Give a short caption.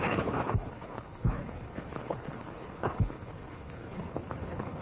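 Old optical film soundtrack with steady hiss: short shouts and cries of a struggle.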